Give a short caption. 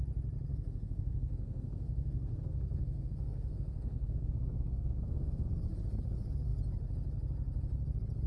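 Yamaha MT-07's 689 cc parallel-twin running at low revs through an aftermarket muffler with a nearly 4-inch outlet, giving a steady deep rumble.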